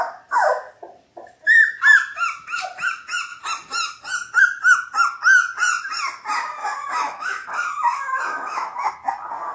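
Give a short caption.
Seventeen-day-old Labrador Retriever puppies whining and squealing in rapid runs of short, high-pitched cries that bend up and down, broken by a couple of brief pauses.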